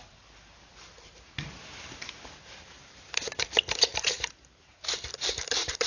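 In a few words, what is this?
rag wiping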